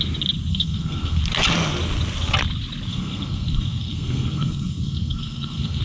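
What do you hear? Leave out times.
Kayak being paddled on still water: paddle strokes dipping and sloshing.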